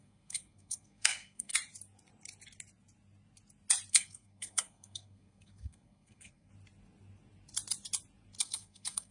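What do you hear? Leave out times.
42cosmo Life & Death haptic fidget sliders being worked by hand, their magnetic bullet pieces making many sharp metallic clicks in irregular quick clusters with short pauses.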